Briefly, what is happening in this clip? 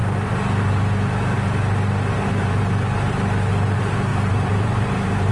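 Train running, heard from the driver's cab.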